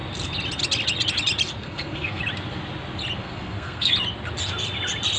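Caged budgerigars chirping and chattering: many quick high chirps in clusters, with a few held whistling notes, over a steady low hum.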